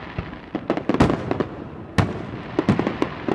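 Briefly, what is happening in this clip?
Aerial firework shells bursting.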